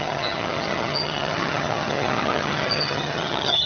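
Busy city street ambience: a steady wash of traffic and crowd noise.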